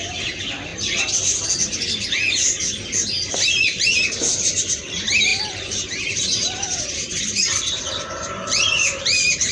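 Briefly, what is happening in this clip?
Small birds chirping and tweeting continuously, many short high calls overlapping one another.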